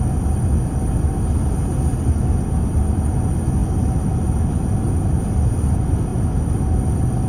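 Steady low rumble of road traffic idling while stopped, with a faint steady hum over it.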